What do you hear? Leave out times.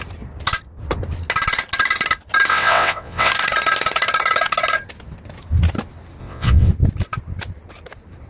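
Bricklaying work: a steel trowel knocking and tapping on hollow clay bricks and scooping mortar, giving irregular knocks and clinks.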